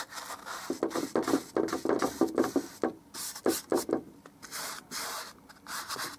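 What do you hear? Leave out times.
A paintbrush scrubbing paint onto a stretched canvas in quick back-and-forth strokes. The strokes come in short bursts.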